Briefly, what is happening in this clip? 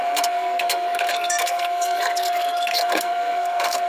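Vending machine being restocked with drink cans. It opens with a steady low hum.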